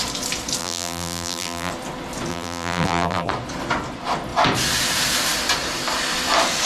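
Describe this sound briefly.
Steady hiss of spray being directed at a smouldering spot in a car's roof structure to put it out.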